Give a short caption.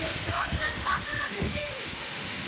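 Steady, loud rain falling, an even hiss of downpour, with faint voices in the background.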